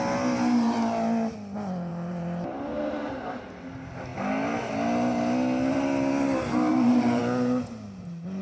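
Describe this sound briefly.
Historic rally car engine at full throttle on a gravel forest stage.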